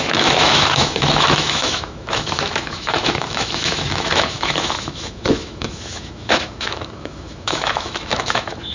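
Plastic meal-kit packaging crinkling and rustling as hands open the outer bag and pull out a clear plastic tray. Dense crinkling for about the first two seconds, then scattered sharp crackles.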